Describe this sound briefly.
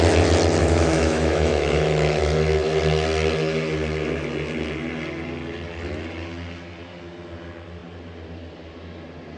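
Speedway motorcycles racing around the track, their 500 cc single-cylinder methanol engines running flat out.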